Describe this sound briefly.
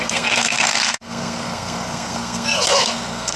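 Tennis rallies.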